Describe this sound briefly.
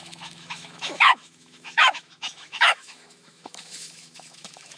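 Papillon dog barking.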